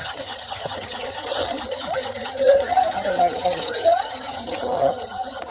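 Distant voices of several people talking across an open field, under a steady high hiss. The voices are loudest for two short moments near the middle.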